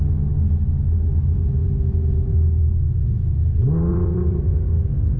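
Steady low engine and road drone heard inside the cabin of a cruising Nissan GT-R R35, whose engine is a twin-turbo V6. About three and a half seconds in, a brief pitched tone rises and then levels off.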